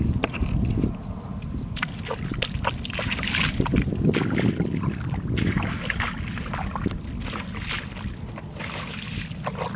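Bare feet squelching and splashing through shallow water and soft mud as a bucket is lifted and carried, with irregular wet slaps and sloshes over a low rumble.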